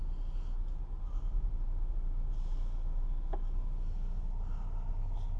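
Chevrolet vehicle heard from inside the cabin while driving: a steady low rumble of engine and road. A single sharp click comes about three and a half seconds in, and paper rustles briefly near the end.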